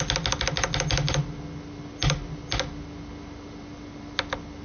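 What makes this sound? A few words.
keyboard switch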